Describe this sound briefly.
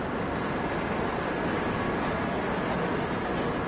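New York City subway trains running on elevated steel track: a loud, steady rumble of wheels on rail.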